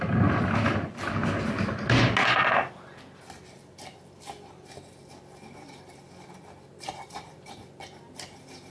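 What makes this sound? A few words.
stirring stick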